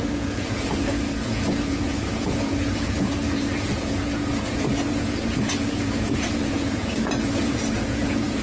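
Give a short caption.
Long sashimi knife slicing raw fish on a plastic cutting board: scattered soft taps and clicks as the blade meets the board.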